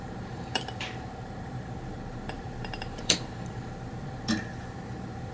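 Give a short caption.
Beer drawn from a keg faucet into a pint glass: a few sharp clicks and clinks of the glass and tap hardware.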